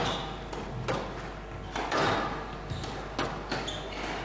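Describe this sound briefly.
Squash ball being hit back and forth in a rally.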